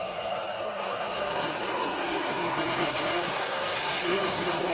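Pickup truck doing a burnout: the engine is held at high revs, its note climbing slowly, under a hiss of spinning tyres that grows louder.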